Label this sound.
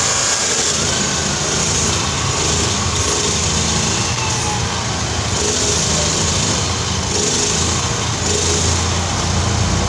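hand pump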